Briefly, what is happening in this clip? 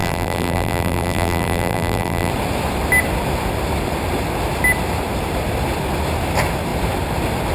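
Steady rumbling outdoor noise.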